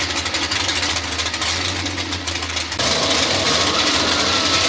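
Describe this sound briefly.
Pro stock 4x4 pulling truck engine idling steadily with a deep, even rumble.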